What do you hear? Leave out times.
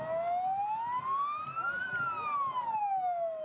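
Police sirens wailing.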